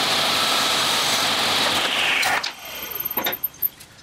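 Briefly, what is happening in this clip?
Table saw running.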